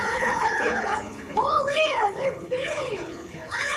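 Children's high-pitched voices: one long drawn-out cry that falls slightly in pitch, then a run of short rising-and-falling calls and exclamations.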